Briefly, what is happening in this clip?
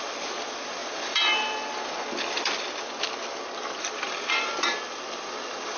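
Vegetable pakora frying in a pot of hot oil with a steady, faint sizzle, while a metal spoon clinks against the pot several times, each clink with a short ring.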